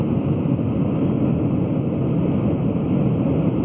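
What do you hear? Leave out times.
Steady cabin noise inside an Airbus A320 on descent: the even rumble of the engines and the airflow past the fuselage, with no change in pitch or level.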